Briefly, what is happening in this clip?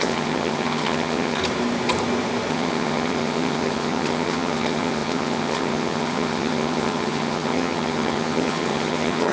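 Steady hum of a shop fan.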